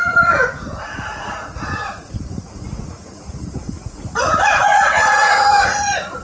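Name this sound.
animal call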